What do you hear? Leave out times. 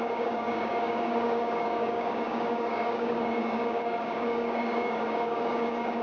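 Steady mechanical drone holding several fixed tones, unchanging in pitch and level, in a railway bogie-exchange shed.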